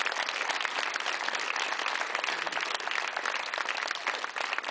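Audience applauding: many hands clapping in a dense, steady stream that eases off slightly near the end.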